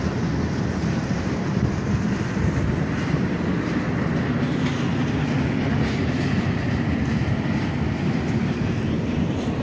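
Steady indoor room noise: an even low rumble and hum, with a single faint click about one and a half seconds in.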